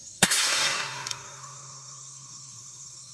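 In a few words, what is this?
revolver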